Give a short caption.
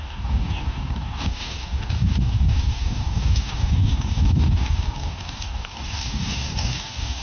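Gusty wind buffeting the microphone over the distant massed calling of a huge snow goose flock.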